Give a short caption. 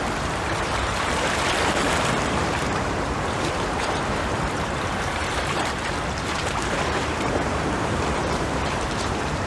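Small waves of the Caspian Sea washing against a concrete pier wall.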